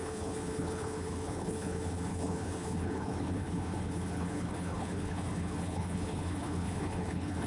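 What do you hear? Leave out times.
Cessna 172's piston engine and propeller running with a steady drone, heard from inside the cabin.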